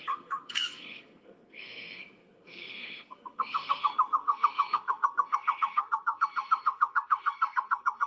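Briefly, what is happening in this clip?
Superb lyrebird singing a varied run of sharp whistles and chirps.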